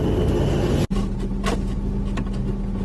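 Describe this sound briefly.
Steady low rumble and hum of a car interior.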